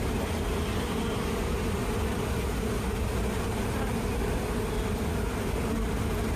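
Honeybees buzzing steadily in a dense mass on a comb frame lifted from an open hive.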